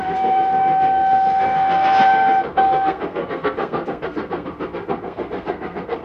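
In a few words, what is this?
steam train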